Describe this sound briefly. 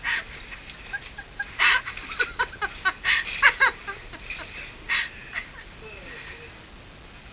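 Water squelching and spurting out of the legs and boots of a flooded drysuit as the wearer steps in it.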